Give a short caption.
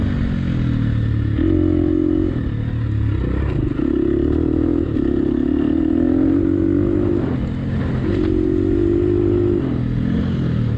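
Dirt bike engine revving up and down as the throttle is opened and closed on a trail ride, with several brief drops off the throttle.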